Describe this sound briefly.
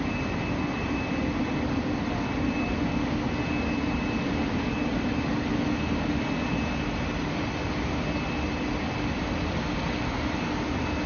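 Steady industrial drone of a running induction quenching-and-tempering line for threaded steel bar, with a thin, high-pitched whine held steadily over it.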